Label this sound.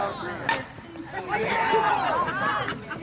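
baseball bat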